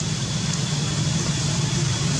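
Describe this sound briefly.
A steady low rumble throughout.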